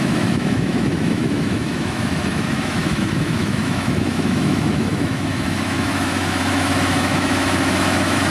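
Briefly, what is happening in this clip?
LiuGong motor grader's diesel engine running steadily under load, a continuous low hum with a rough rumble, as the grader moves along with its blade pushing gravel.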